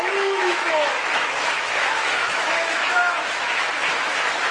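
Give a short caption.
Studio audience applauding steadily, with scattered voices calling out over the clapping.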